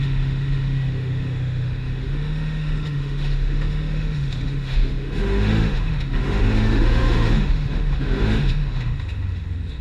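Polaris RZR 1000's twin-cylinder engine running steadily on the move, then revving up and down several times from about halfway, just after a thump; the revs drop away near the end.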